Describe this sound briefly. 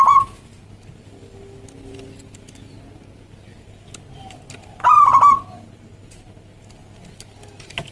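Zebra dove (perkutut) cooing.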